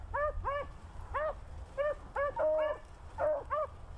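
A pack of beagles baying on the run, a steady string of short yelping calls about two or three a second with an overlapping longer drawn-out note about two and a half seconds in: hounds giving tongue as they push a cottontail rabbit through the brush.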